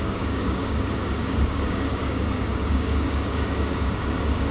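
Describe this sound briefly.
Steady low hum of background noise.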